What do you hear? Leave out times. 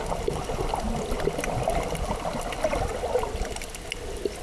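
Muffled underwater water noise picked up by a camera held below the surface: uneven swishing and gurgling over a low rumble, with scattered sharp clicks.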